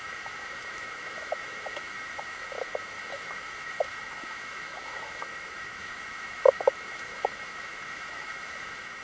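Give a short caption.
Underwater ambience picked up by a camera in a waterproof housing.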